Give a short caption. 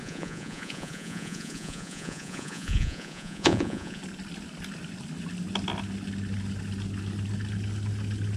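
Water trickling and lapping around a kayak.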